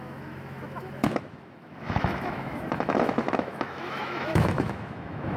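Aerial fireworks: a sharp shell burst about a second in, then a quick run of crackling pops, and another loud bang about four and a half seconds in.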